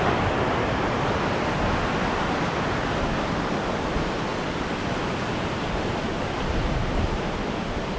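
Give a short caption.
Rushing river water: a steady, even roar of current over rocks with no break.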